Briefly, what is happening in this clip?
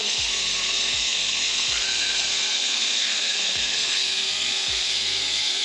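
TIG welding arc from an AHP AlphaTIG 203Xi welding grade 5 titanium tubing, a steady hissing buzz.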